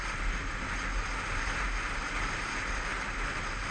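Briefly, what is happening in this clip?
Steady wind rush over a motorcycle-mounted camera's microphone at dual-carriageway speed, with the motorcycle's engine and tyre noise running low underneath.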